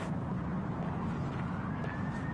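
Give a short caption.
City street background with a steady low traffic rumble.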